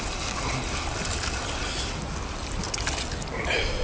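Wind rumbling steadily on the microphone, with light handling clicks and a brief louder rustle near the end.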